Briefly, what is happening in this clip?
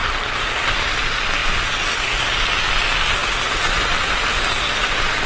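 Raw ground-beef smash-burger patties sizzling in a steady hiss on a hot Blackstone flat-top griddle as one is pressed flat under parchment paper with two metal spatulas.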